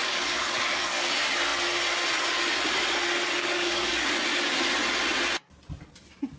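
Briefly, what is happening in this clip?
Robot vacuum cleaner running.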